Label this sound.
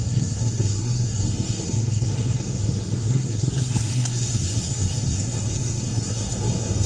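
motor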